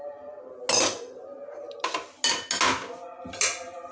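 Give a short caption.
Stainless steel kitchen vessels and a lid knocking and clinking against each other.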